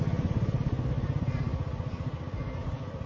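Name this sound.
motorcycle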